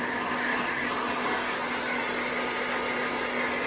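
Hair dryer running steadily: a continuous rush of air with a low steady hum beneath it.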